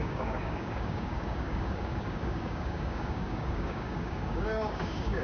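Steady low rumble and hiss inside an airliner's cockpit as it taxis after landing, with a brief snatch of voice near the end.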